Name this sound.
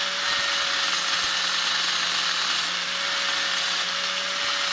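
angle grinder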